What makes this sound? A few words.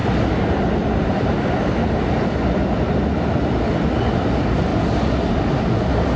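subway train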